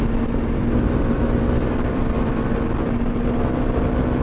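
Bajaj Dominar 250's single-cylinder engine running steadily at a cruising speed of about 90 km/h, with wind rushing over the microphone.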